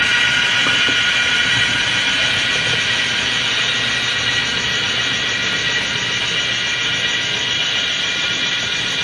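HO-scale Märklin model freight train of coal-loaded wagons rolling along the track, a steady rolling noise that slowly fades as the train moves on.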